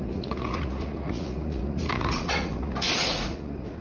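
A metal spoon scraping and scooping in a plastic instant-noodle tray of noodles and broth, in several short scrapes, the loudest about three seconds in.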